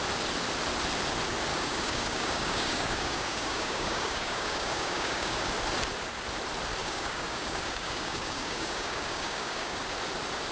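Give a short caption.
Steady rushing noise of airflow buffeting a camera carried on a small aircraft in flight.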